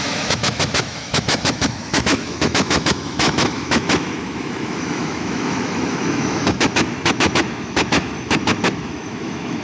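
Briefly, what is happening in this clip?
Jet car's turbine engine running loud with a steady high whine, broken by runs of sharp bangs in quick succession.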